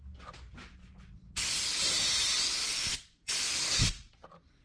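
Compressed-air blow gun hissing in two bursts, a long one of about a second and a half, then a shorter one about half a second long that ends with a light thump.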